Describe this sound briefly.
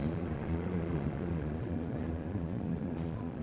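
Berlin U-Bahn series D57 ('Dora') train running on the rails: a steady, loud rumble of wheels on track.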